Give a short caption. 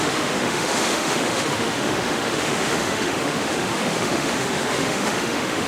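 Steady rushing of river water, an even unbroken noise.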